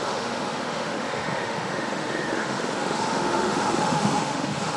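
Steady outdoor background noise with the faint, continuous drone of distant engine traffic.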